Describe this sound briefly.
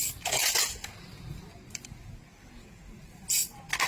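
Honour guard's rifles.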